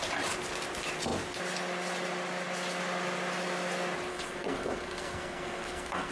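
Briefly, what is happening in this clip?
Steady machine hum with a handful of sharp knocks and taps as warm candy ropes are pressed and handled on a steel work table.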